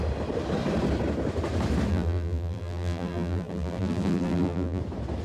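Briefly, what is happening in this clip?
Freight cars of a long CSX train rolling past close by: a steady rumble and clatter of steel wheels on the rails.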